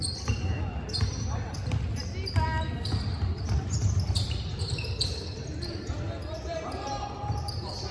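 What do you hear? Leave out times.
Basketball bouncing on a gym's hardwood floor amid a crowd's chatter echoing in the hall.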